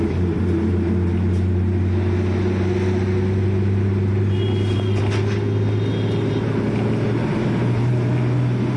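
Engine of the vehicle carrying the camera, running with a steady low hum that rises in pitch about seven seconds in as it picks up speed.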